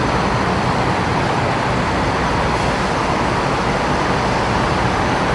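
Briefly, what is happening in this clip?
Steady drone of semi-truck diesel engines running in a truck stop lot, with a low hum under a broad rumble.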